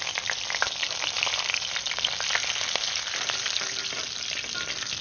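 Kerala tempering sizzling steadily with fine crackles: fresh curry leaves spitting in hot coconut oil with mustard seeds, urad dal and dried red chillies. Later on a spoon stirs it.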